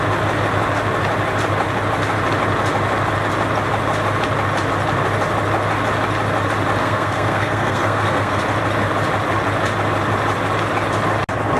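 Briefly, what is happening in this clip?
A small engine running steadily with a constant low drone that does not change in pace.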